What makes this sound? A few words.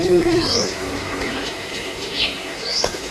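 chirps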